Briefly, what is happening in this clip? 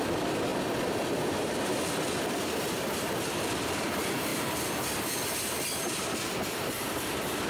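Freight cars (tank cars and covered hoppers) rolling past close by: a loud, steady noise of steel wheels on rail.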